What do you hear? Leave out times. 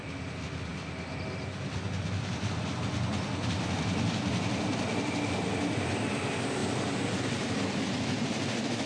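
DB Class 628 diesel railcar moving off and running along the line, its diesel engine and wheels on the rails growing steadily louder as it comes closer.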